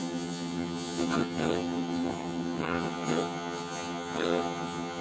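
Soft dough being kneaded by hand in a stainless steel bowl: quiet handling with a few short knocks of the bowl, two louder ones about three seconds and four and a half seconds in.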